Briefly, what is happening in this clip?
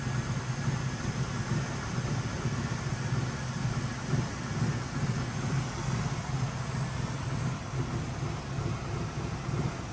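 1971 Ford Mustang Boss 351's 351 Cleveland V8 idling steadily with no revs.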